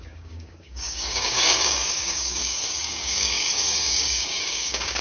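Ground-spinner firecracker (petasan gangsing) igniting about a second in and hissing loudly as it sprays sparks, then a rapid string of sharp cracks near the end.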